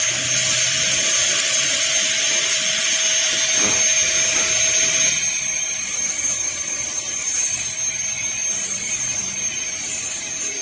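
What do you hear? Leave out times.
High-speed air-turbine dental handpiece whining steadily as its bur cuts a cavity in a plastic model tooth.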